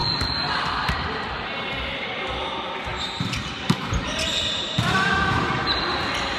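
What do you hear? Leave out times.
Indoor volleyball game: players' voices calling out over repeated hits of the volleyball and its bounces on the wooden gym floor, echoing in the large hall.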